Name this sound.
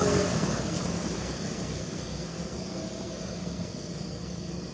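vehicle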